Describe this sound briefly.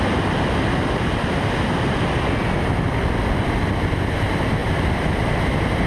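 Wind rushing over the onboard camera's microphone of an RC model plane in flight, with a high motor and propeller whine.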